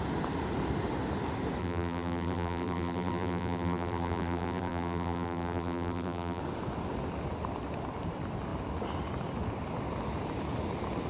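Heavy rain and floodwater rushing over a street: a steady, unbroken rushing noise.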